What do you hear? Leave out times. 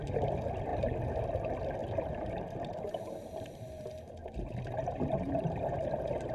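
Scuba diver breathing through a regulator underwater: a short hiss on each inhale.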